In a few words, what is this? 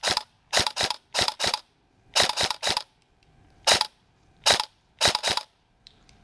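airsoft gun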